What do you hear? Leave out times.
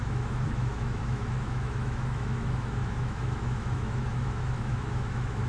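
Solaris Urbino 18 IV articulated city bus's Euro 6 diesel engine and drivetrain running, heard from inside the passenger cabin as a steady low hum.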